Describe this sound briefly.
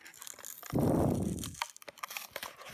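Plastic blister of a Matchbox toy-car card being squeezed and crunched by hand as the cardboard backing is torn open to pop the car out.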